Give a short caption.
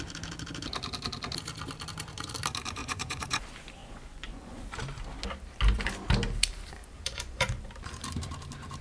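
T8 Torx screwdriver backing small screws out of a car radio's steel chassis and circuit board, with rapid fine clicking while the screws turn. Scattered light clicks and knocks of the metal housing and board being handled follow.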